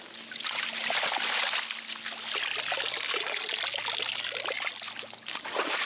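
Water splashing and trickling, loudest for about a second starting half a second in, then running on more quietly.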